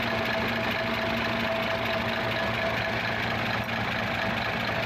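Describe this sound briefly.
Isuzu 6HK1 inline-six diesel engine idling steadily, running on a newly fitted fuel filter assembly after a loss of power caused by a failed filter pump and air in the fuel system.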